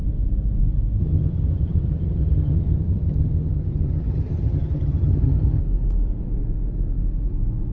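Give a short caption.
Car driving along an open road, heard from inside the cabin: a steady low rumble of engine, tyre and wind noise.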